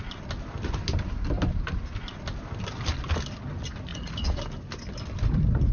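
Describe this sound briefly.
Black rockfish flopping and slapping on a boat deck, with frequent knocks and rattles of hooks and jig line being handled, over a steady low rumble of the boat at sea.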